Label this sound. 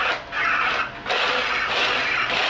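robot motor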